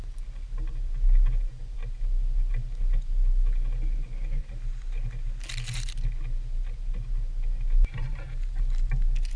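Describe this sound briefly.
Footsteps crunching through dry leaf litter and grass while stalking, over a steady low rumble.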